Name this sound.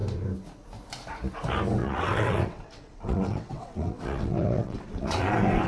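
dog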